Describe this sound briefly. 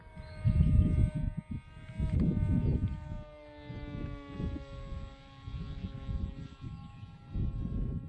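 Electric motor and pusher propeller of an FX-61 Phantom flying wing.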